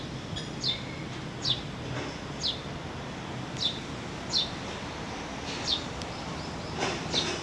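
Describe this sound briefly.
A small bird chirping over and over.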